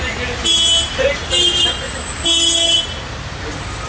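A vehicle horn honks three short times, each well under a second, about a second apart, over low street rumble.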